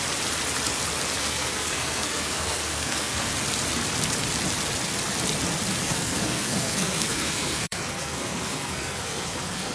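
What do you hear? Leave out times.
Torrential rain falling steadily onto a flooded road.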